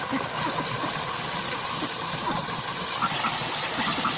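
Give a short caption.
A flock of domestic Indian Runner ducks quacking.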